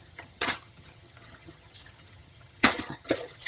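Light clicks and knocks of toys, sticker sheets and a clear plastic egg's halves being handled, with a sharper knock about half a second in and a cluster of knocks near the end.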